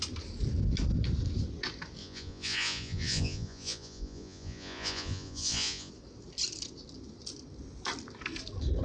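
Dry sticks and twigs being handled and snapped, a string of sharp cracks with one loudest snap about five seconds in.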